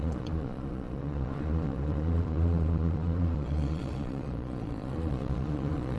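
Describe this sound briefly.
Pickup truck cab noise while driving at road speed: a steady low drone of engine and tyres on the road.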